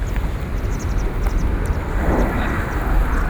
Taitung City, Taiwan - Walking along the river
Walking along the river, Fighter flight traveling through, Zoom H6 M/S
Taitung County, Taiwan, 15 January 2014